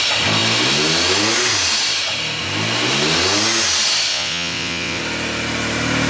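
Can-Am Maverick X3's turbocharged three-cylinder engine being revved up and back down twice, then settling to a steady idle about two-thirds of the way in. The engine has overheated, and it is being run to listen for abnormal noise.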